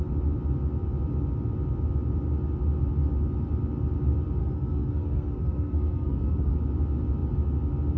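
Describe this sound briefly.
Airbus A320-216's CFM56 turbofan engines heard from inside the passenger cabin in flight.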